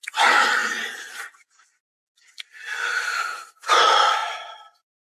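A man's three heavy, sighing breaths: a loud breath out, a quieter drawn breath, then another loud breath out.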